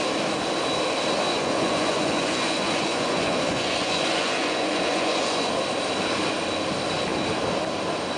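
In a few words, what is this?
jet engine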